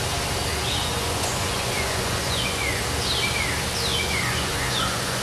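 Birds singing: a run of short whistled notes, each sliding down in pitch, repeated many times from about half a second in, over a steady low rumble.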